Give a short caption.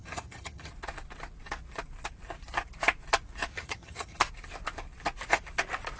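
A deck of tarot cards being shuffled hand over hand.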